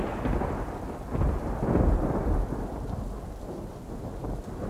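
A rumble of thunder rolling and slowly fading, with a second swell about two seconds in, over steady rain.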